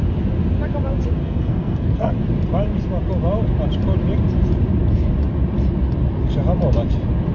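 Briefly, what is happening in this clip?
Steady road and engine noise of a moving car, heard from inside the cabin, with faint conversation over it.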